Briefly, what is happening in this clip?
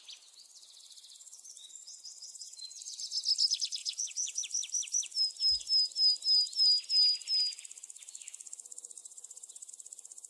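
Birds singing in fast trills of rapid notes and runs of falling whistles, over a steady high buzz of insects.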